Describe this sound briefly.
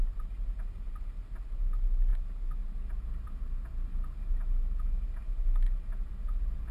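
Steady low rumble of engine and road noise heard from inside a following vehicle's cab.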